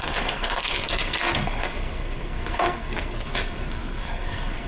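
Foil wrapper of a Pokémon trading-card booster pack crinkling and tearing open, a cluster of crackles in the first second and a half and a single sharp crack near the middle, then a few light clicks as the cards are handled.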